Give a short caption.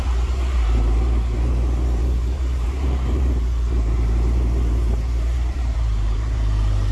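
Heavy diesel engine of an earthmoving machine running steadily with a deep, continuous hum and some mechanical clatter.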